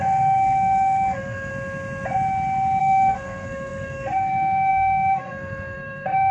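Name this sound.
level crossing alarm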